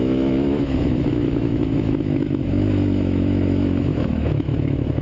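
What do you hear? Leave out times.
Suzuki LT-Z250 quad's single-cylinder four-stroke engine under way.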